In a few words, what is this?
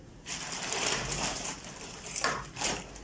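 plastic bag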